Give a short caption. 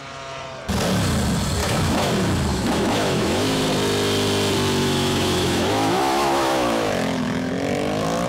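Racing motorcycles at full throttle on a hillclimb, engines revving up and dropping back through gear changes as they pass.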